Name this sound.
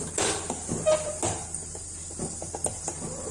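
spatula stirring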